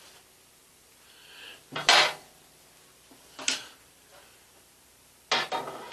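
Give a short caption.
Metal clinking and scraping of two pairs of pliers gripping a frost-free hydrant's steel operating rod and brass plunger head as the joint is tightened.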